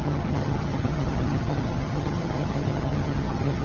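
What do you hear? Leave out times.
Steady low rumbling noise, even throughout, with no separate knocks or events.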